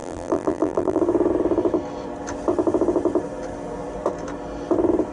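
A mini lathe's four-jaw chuck is turned by hand while a workpiece is centred in it, giving about four short bursts of rapid metallic clicking from the spindle, with a couple of single clicks between them.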